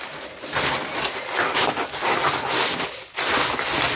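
Irregular rustling of paper and craft supplies handled on a table, with a few light knocks.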